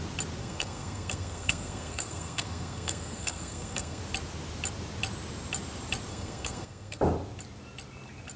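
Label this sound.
cuckoo clock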